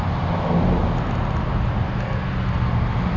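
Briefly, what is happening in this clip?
City traffic heard from a moving kick scooter: steady road and wind noise on the microphone.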